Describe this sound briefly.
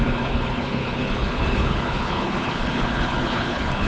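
Steady drone of aircraft engines running, with a strong low hum and several steady tones.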